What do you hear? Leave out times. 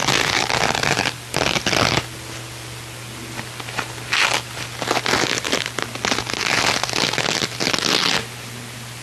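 A sheet of paper rubbed, crinkled and pulled across the camera lens right at the microphone, in a dozen or so irregular rustling bursts.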